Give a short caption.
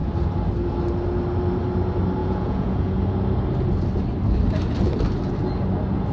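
Bus engine and road noise heard from inside the cabin while driving.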